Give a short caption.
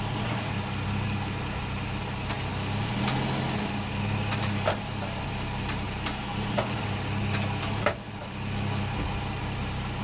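2006 Toyota Tundra running with its rear end jacked up, heard from underneath the truck: a steady low drivetrain hum with scattered sharp clicks and knocks. The truck has a vibration and clunk that the owner traced to worn driveshaft U-joints.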